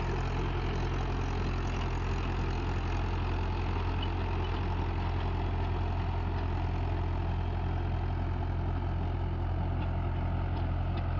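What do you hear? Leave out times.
Mahindra 415 DI tractor's diesel engine running steadily under load at about 1500 RPM in low first gear, driving a rotavator.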